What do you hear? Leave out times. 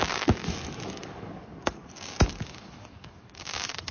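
Aerial firework shells bursting overhead: a string of sharp bangs at irregular intervals over a crackling hiss.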